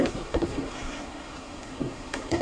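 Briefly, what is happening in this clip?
Metal parts and hand tools clanking and knocking at the top mount of a Suzuki DR650's rear shock while it is being worked loose: about fifteen irregular, sharp knocks and clinks, each with a short ring.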